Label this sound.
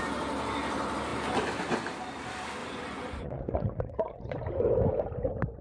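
water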